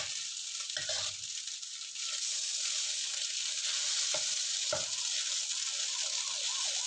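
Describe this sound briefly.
Rice vermicelli stir-frying in a wok: a steady sizzling hiss, with a metal spatula and ladle scraping and knocking against the pan a few times as the noodles are tossed.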